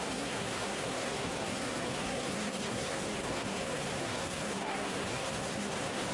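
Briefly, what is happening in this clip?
Old cardboard-making machine running: a steady rushing noise of water and wet pulp with turning rollers, under a faint steady hum.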